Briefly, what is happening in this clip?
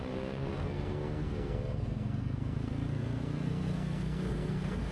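Busy city-street traffic: car and motorcycle engines running steadily as they pass.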